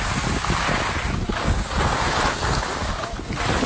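Wind buffeting the microphone of a downhill skier, with the hiss of skis sliding and scraping over the snow swelling and fading several times.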